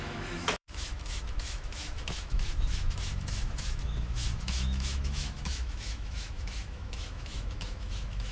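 Hand trigger spray bottle squirting leak-test liquid onto a car air-conditioner coil, in repeated short hissy squirts, several a second, starting about half a second in. A steady low rumble runs underneath.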